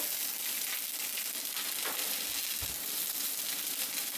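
Fried carrot cake and egg sizzling in a hot pan, with a wooden spatula scraping and turning the browned pieces. A brief dull thump near three seconds in.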